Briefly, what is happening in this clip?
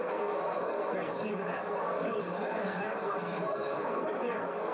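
Football game broadcast playing from a television: indistinct announcer talk over a steady background noise.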